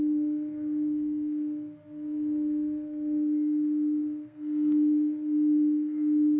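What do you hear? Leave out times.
Singing bowl holding one steady low tone with a fainter higher overtone, sustained without fading.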